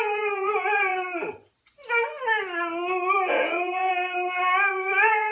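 Siberian husky howling: two long howls, the first breaking off about one and a half seconds in, the second starting a moment later and held at a steady pitch almost to the end.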